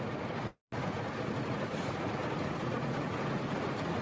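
Steady background noise, an even hiss with no clear pitch or rhythm, cut by a brief dropout to dead silence just under a second in.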